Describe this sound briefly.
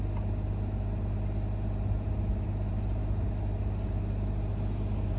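Compact excavator's diesel engine running steadily at a constant speed, with a few faint clicks and scrapes on top.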